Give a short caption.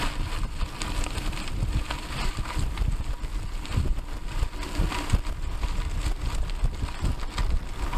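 Wind buffeting the microphone of a camera carried on a moving bicycle, over the crunch and rattle of the bike's tyres rolling on a gravel trail.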